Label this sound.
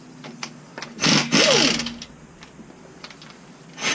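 impact wrench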